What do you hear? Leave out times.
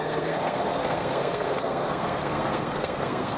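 Motorized rail handcars running along narrow-gauge track one after another, their small engines humming steadily as they pass.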